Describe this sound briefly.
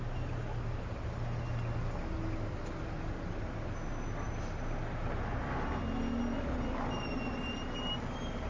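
Car engine and traffic noise heard from inside a slow-moving car: a steady low rumble of engines and tyres, with other cars close alongside.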